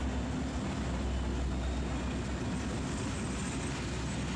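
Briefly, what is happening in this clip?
Norfolk Southern freight train led by EMD SD70ACe diesel locomotives, approaching and passing.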